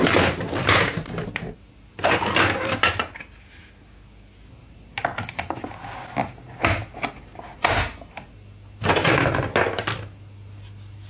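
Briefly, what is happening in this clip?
Cardboard box packaging and plastic wrapping rustling and crinkling as hard plastic toy track pieces are pulled out and knock together.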